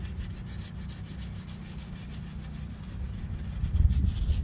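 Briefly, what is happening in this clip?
Hand sanding of an old steam whistle's metal bell with abrasive paper: uneven back-and-forth scratchy rubbing strokes, over a low rumble.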